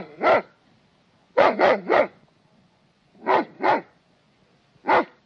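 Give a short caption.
A dog barking in short sharp barks that come in clusters: a quick run of four or five.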